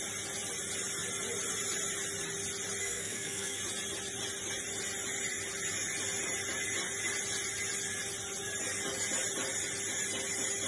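Steady electric buzz and hiss from a stick (arc) welding setup, with a constant hum underneath.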